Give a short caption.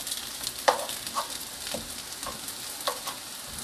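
Battered zucchini slices sizzling in oil in a nonstick frying pan, a steady hiss, with scattered sharp clicks and taps as spatulas turn the slices against the pan.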